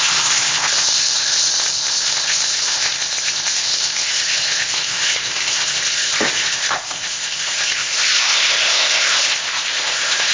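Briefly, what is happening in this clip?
Thick bacon slices sizzling in a hot black iron skillet.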